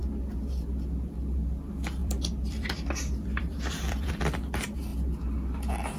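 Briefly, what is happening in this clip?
Pages of a large hardcover manga volume being handled and turned.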